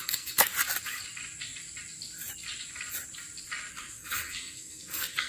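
A kitchen knife scraping and cutting a catfish on a wooden cutting board: irregular rasping strokes with sharp knocks of the blade against the board, the loudest about half a second in.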